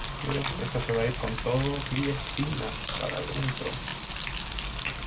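Small whole mojarras (tilapia) frying in hot oil: a steady sizzle scattered with many sharp pops and crackles of spitting oil.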